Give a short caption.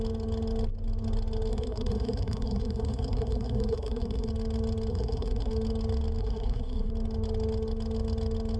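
Chevrolet S-10 pickup's engine running at a steady, unchanging pitch over a heavy low rumble.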